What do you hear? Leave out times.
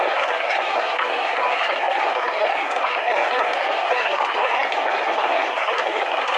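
Small rocky stream rushing over stones close by: a steady flow of water with small splashes throughout.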